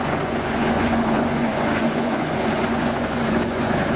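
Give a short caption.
Bell 429 twin-turbine helicopter taking off, hovering low and moving off: steady, loud rotor and turbine noise with a constant low hum.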